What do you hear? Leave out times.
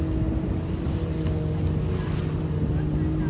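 Motorboat engine running steadily under way, a low even drone, with water and wind noise around it.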